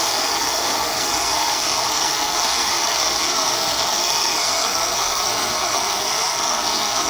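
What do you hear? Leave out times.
Handheld gas torch burning with a steady hiss, its flame held on an apple's skin.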